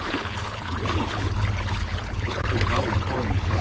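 Water churning and splashing steadily in the propeller wash of a Watersnake electric trolling motor as the small boat moves along, over a low rumble.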